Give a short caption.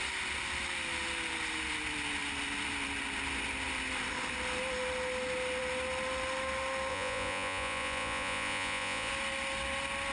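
Motorcycle riding at road speed: steady wind rush buffeting the mounted camera's microphone.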